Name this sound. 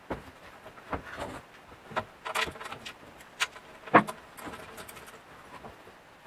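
coolant line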